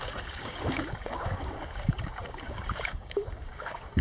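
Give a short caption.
Kayak paddle strokes: the blades dip and splash, and water drips and trickles off them, with a steady high buzz of insects underneath.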